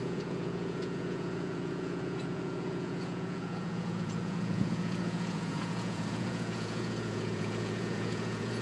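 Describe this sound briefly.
Massey Ferguson 5440 tractor's diesel engine running steadily while ploughing.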